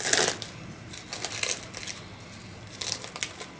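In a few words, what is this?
plastic wrap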